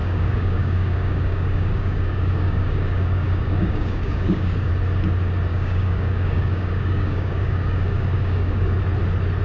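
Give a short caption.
Steady running noise inside a moving passenger train coach: wheels on the track and the train's drone, with a strong, steady low hum underneath.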